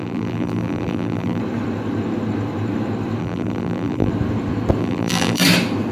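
Spoon working sauce over enchiladas in a glass baking dish: a couple of light taps, then two short scrapes about five and a half seconds in, over a steady low hum.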